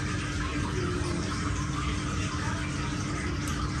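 Steady room noise: an even hiss with a faint low hum running under it, and no distinct sound from the piercing itself.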